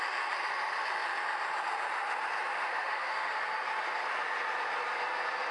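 MTH model freight train rolling past on its track, the last diesel locomotive then loaded coal hoppers, making a steady, even running noise.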